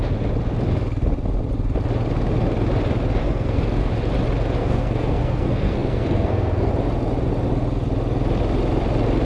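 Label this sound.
motorcycle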